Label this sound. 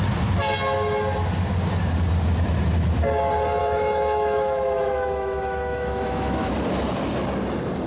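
train horn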